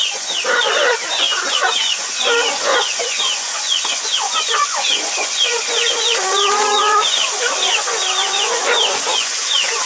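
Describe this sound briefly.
Mixed flock of hens, black Australorps and Light Sussex, clucking and calling off and on. A steady high hiss and a constant rapid high chirping run beneath the calls.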